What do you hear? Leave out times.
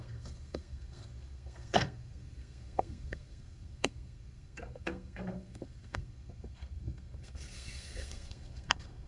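Scattered, irregular light clicks and knocks, with a few short scraping rustles, as a 1976 Smith Corona Super-G manual typewriter's plastic body and cover are handled.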